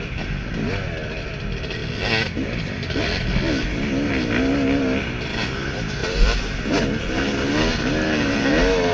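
Yamaha dirt bike engine revving hard and dropping back again and again as the rider works the throttle through the turns, heard close up from the bike itself over a steady rushing noise.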